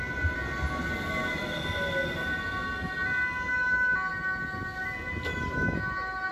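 Alstom Citadis tram pulling in at a stop, its traction electrics giving off a steady high whine of several held tones that switch on and off. A fainter lower tone falls as the tram slows.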